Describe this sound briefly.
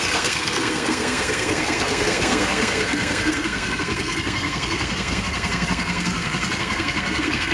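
Yamaha F4 4 hp single-cylinder four-stroke outboard motor running in a water tank, its propeller churning the water.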